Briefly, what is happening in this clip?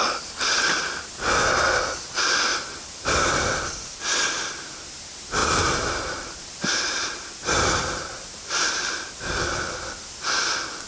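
A rider breathing hard, close into a helmet-mounted microphone.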